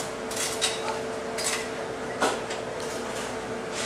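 Diner background sound: dishes and cutlery clinking and clattering now and then, over a steady machine hum.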